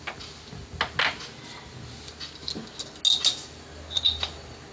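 Scattered light clicks and taps of kitchen utensils and spice containers being handled while spices are measured into a pot, with a sharper pair of clicks a little over three seconds in.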